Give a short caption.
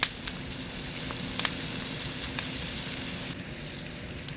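Ptarmigan meat frying in a pan over an open wood fire.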